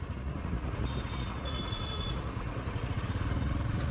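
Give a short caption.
Royal Enfield Bullet 350's single-cylinder engine running steadily as the motorcycle is ridden along at low speed, heard from the rider's seat.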